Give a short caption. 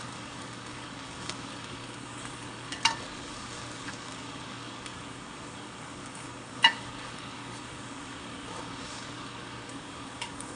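Fried rice sizzling in a stainless steel pan as it is stirred with metal spoons, over the steady noise and hum of a kitchen exhaust blower.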